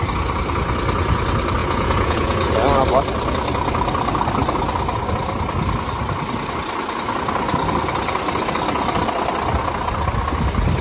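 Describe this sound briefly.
Heavy truck's diesel engine idling steadily, a continuous low rumble with a steady whine above it.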